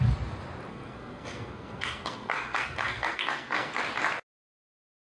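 A fading wash of sound and a single low thump about half a second in, then a few people clapping, scattered and uneven, from about two seconds in until the sound cuts off suddenly.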